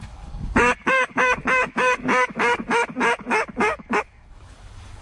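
Mallard duck call blown in a fast run of about a dozen evenly spaced quacks lasting about three and a half seconds, calling to a passing duck.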